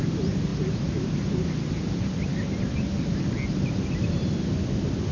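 Outdoor wetland ambience: a steady low rumble with faint, distant bird calls, a run of short notes early on and scattered high chirps in the middle.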